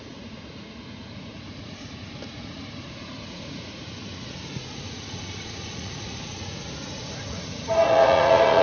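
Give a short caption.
An approaching Norfolk Southern freight locomotive: its low rumble grows slowly.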